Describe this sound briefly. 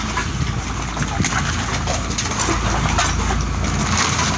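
Plastic sack rustling and crinkling, with scattered clicks and clinks of scrap cans and bottles being handled.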